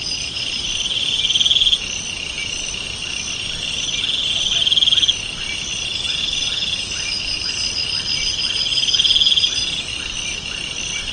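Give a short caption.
Night chorus of crickets chirping in high, steady trills.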